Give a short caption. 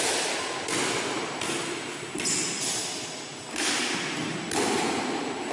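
Badminton rally.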